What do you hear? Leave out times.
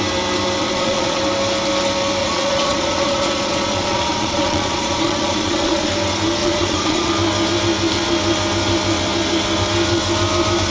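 Siemens Siwamat iQ washing machine running with its drum spinning: a steady motor whine whose tones rise slowly and smoothly, as the drum gradually picks up speed.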